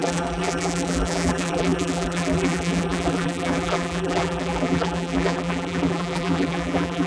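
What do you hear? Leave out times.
GWR Modified Hall class 4-6-0 No. 6989 Wightwick Hall working hard with a train.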